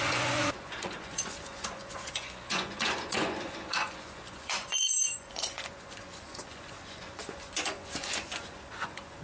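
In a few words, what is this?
wheel removal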